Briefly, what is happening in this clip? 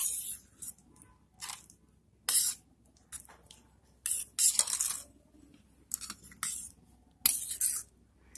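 A metal spoon stirring boondi and buttermilk in a steel dish: a run of short, irregular scraping and swishing strokes.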